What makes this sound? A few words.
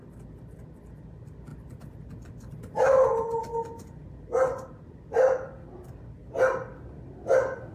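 dog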